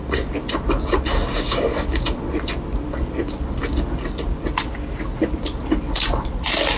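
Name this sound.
chewing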